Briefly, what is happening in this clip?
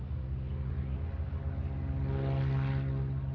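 Propeller airplane engine running steadily with a low, even drone.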